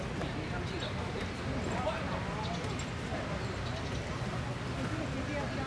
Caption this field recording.
in the Park, Children and Old people, Traffic Sound, Rode NT4+Zoom H4n